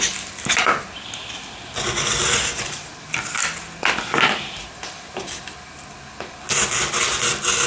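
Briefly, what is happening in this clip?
Snap-off utility knife cutting cardboard on a cutting mat. There are several scraping strokes.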